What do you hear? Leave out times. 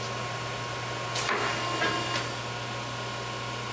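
Hydraulic pump unit of a Pines i-Line CNC 038 tube bender running with a steady hum.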